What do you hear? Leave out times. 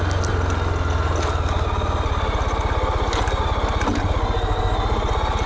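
Motorcycle engine running at low revs with an even pulsing beat, the bike rolling downhill in gear with no clutch and no throttle, held back by engine braking.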